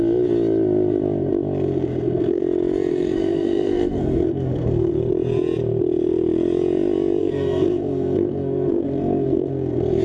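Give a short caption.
Motocross bike engine heard from a helmet-mounted camera, revving up and falling back again and again as the rider accelerates and backs off around a dirt track. Short knocks and clatter sound through it.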